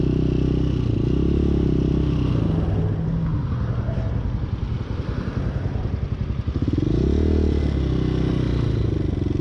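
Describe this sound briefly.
Hawk 250 dual-sport motorcycle's single-cylinder engine running on the move, revving up and easing off several times.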